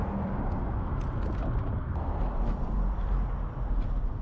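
Steady wind rumble on a bicycle-mounted camera's microphone, with road noise from riding along a paved street and a few faint ticks between about one and two seconds in.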